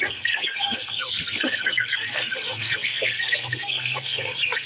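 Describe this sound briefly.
A large flock of young chickens clucking and calling all at once, a dense, continuous chatter of many overlapping high calls.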